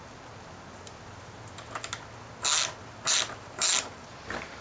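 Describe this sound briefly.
Hand ratchet driver clicking as it turns heavy-duty screws into a steel leg bracket: a few single clicks.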